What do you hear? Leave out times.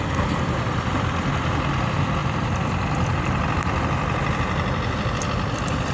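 Tractor's diesel engine running steadily while hauling a loaded trolley.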